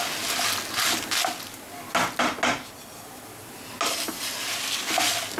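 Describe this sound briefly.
A wooden spatula stirring and scraping dry red chillies as they roast in a little oil in a nonstick pan: repeated rustling, scraping strokes over a sizzle.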